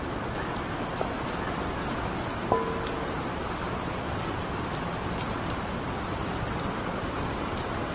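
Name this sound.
rain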